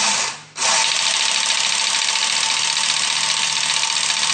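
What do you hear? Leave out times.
Small electric motor and plastic gears of a battery-operated remote-control toy Aston Martin whirring steadily as they drive the car's actions.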